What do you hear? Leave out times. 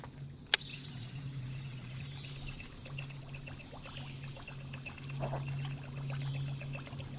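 Insects droning steadily in a high, thin, unbroken tone.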